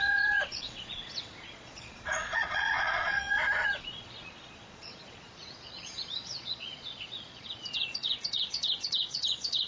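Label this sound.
rooster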